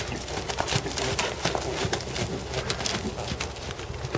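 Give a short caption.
Hoofbeats of a black Percheron/Thoroughbred gelding trotting on sand arena footing.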